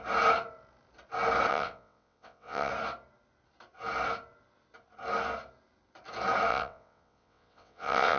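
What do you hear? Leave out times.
Hand file worked across the rusty steel arm of old pliers held in a vise, taking it down to bare metal.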